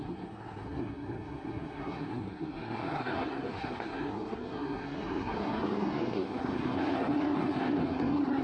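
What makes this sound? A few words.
jet airliner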